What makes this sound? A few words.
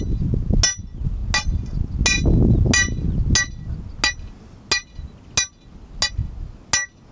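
hammer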